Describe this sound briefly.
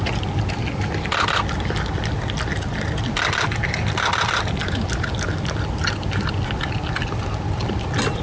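A Shiba dog chewing and gnawing a chunk of wild boar meat.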